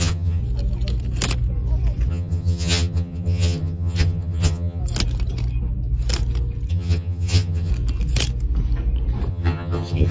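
Clothes hangers with metal hooks clicking along a metal clothing rack rail as pants are pushed aside one pair at a time: a string of sharp clicks, roughly two a second and unevenly spaced, the loudest about seven seconds in, over a steady low hum.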